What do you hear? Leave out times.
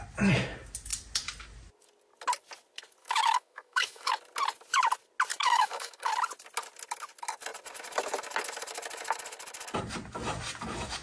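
Hand ratchet wrench clicking in short strokes, with small metal scrapes, as a bolt on a truck's front sway bar mount is turned.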